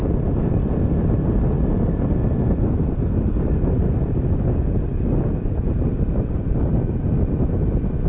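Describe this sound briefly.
Yamaha XSR 155's single-cylinder four-stroke engine running under way, heard through heavy wind rumble on a helmet-mounted microphone.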